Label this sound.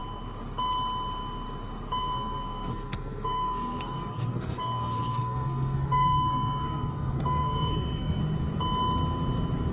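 car chime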